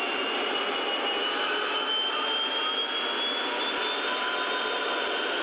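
Lionel O-scale model diesel locomotive running on the layout: a steady rushing of its motors and wheels on the track, with a thin whine that rises slowly in pitch.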